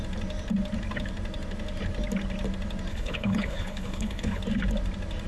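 Fishing reel being cranked while playing a fish on a bent rod, a run of small irregular clicks from the reel's gears. A steady low hum runs underneath, and there is a sharper knock about half a second in.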